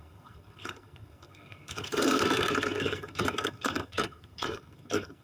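Nylon fishing handline being pulled and handled: a dense scraping burst of about a second, then about six short separate rasps.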